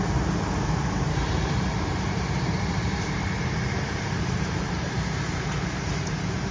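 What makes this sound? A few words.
engine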